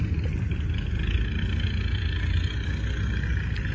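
New Holland T1510 compact tractor's three-cylinder diesel engine idling steadily.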